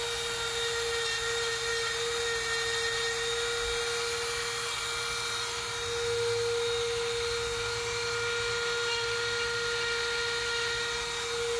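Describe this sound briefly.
Dremel rotary tool running through its flex shaft, the burr grinding into wood: a steady high-pitched motor whine with a grinding hiss.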